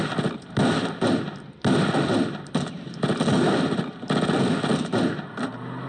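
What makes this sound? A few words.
bangs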